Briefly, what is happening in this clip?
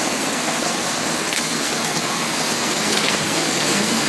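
Soaking rain falling steadily on trees, lawn and pavement, an even hiss throughout.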